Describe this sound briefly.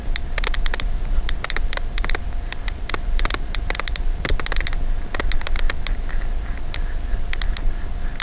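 A soapy sponge scrubbing a tyre and its steel wheel rim by hand, in bursts of quick scratchy rubbing strokes with short pauses between. A faint steady hum runs underneath.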